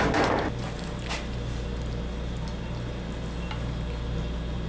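A ceramic bowl set down on a stainless-steel counter with a clatter, then stir-fried udon noodles slid out of a pan into it with chopsticks, soft wet squishing and scraping over a steady low hum.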